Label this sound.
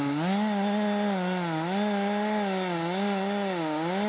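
chainsaw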